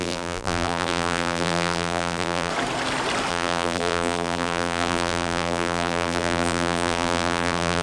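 Shallow, rocky river flowing over stones: a steady rushing of water.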